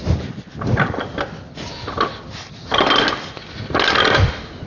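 Metal clanking and knocking as a bearing is worked down into its seat in a cast iron cane mill frame: several separate knocks, the loudest about three and four seconds in.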